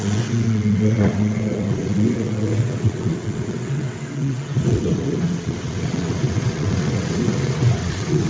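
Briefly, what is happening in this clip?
Nissan Patrol Y61's ZD30 turbodiesel engine revving up and down repeatedly under heavy load while the lifted truck churns through deep mud, its big tyres spinning and throwing mud.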